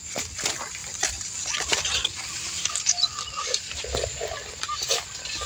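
Leaves and dry stalks rustling and crackling as the phone is pushed through undergrowth, mixed with short, low animal grunts.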